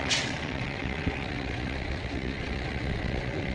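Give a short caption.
2010 Kenworth day cab truck tractor's diesel engine idling steadily.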